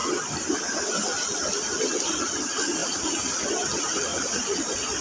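Steady hiss of outdoor background noise, with a constant high-pitched drone above it and no distinct events.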